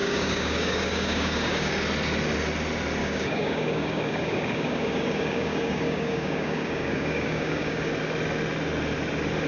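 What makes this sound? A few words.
skid-steer loader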